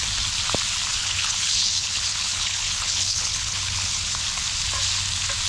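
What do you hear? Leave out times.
Pheasant pieces and sliced potatoes frying in a cast-iron skillet over a campfire: a steady sizzle with scattered small pops.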